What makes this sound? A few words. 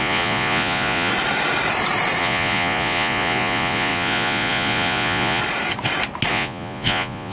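gas torch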